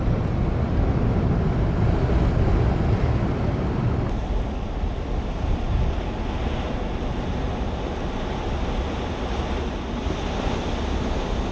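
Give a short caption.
Wind buffeting the microphone over the steady wash of ocean surf.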